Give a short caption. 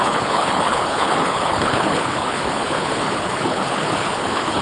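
Whitewater rapids rushing steadily around a river standing wave, close to the microphone.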